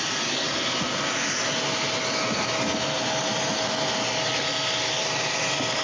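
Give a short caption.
Upright vacuum cleaner running steadily, with a faint whine over its even noise.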